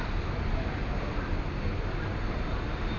Linsen S. Rd., Taipei City - Standing on the roadside
Place at the restaurant entrance, Publicity, Traffic Noise, A group of female students talking voice, Binaural recordings, Sony PCM D50 + Soundman OKM II